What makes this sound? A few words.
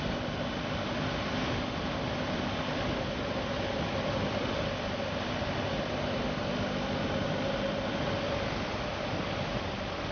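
vehicle engine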